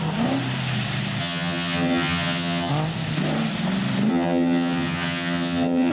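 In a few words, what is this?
car engine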